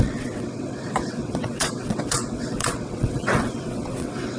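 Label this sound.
slime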